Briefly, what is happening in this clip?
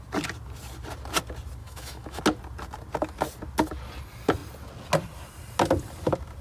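Hard plastic intake parts, a Hellcat lower airbox and its duct inlet, clicking and knocking as they are handled, fitted together and set into the engine bay. The clicks are sharp and irregular.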